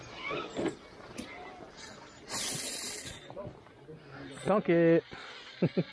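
A man's wordless vocal sound, one short held tone about five seconds in that is the loudest thing, then a brief second one near the end, with a short hiss about two and a half seconds in.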